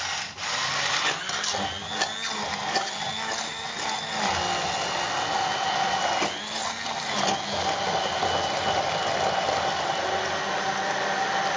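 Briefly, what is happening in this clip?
Electric hand blender running in a stainless steel pot, blending curd, mango and sugar into mango lassi.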